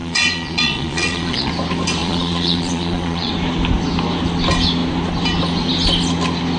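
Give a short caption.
Dogs eating from stainless steel bowls, the metal bowls clinking and scraping on the tiled floor over a steady low hum.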